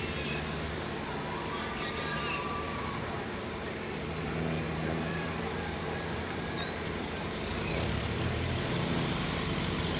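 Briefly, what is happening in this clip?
Crickets and other insects chirping steadily, with a continuous high buzz and rapid repeating ticks, over the low, steady hum of a biplane's engine idling on the runway.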